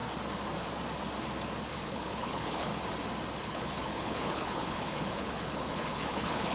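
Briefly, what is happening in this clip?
Rain falling on the roof and windscreen of a 2010 Kia Cerato, heard from inside the cabin.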